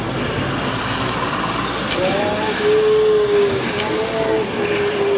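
Steady rush of a fast, turbulent mountain river. About two seconds in, a slow run of long held notes joins it and stands out above the water.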